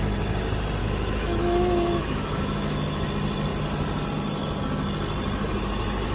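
Sailboat's inboard diesel engine running steadily under way, with wind buffeting the microphone. A brief whistle-like tone sounds about one and a half seconds in.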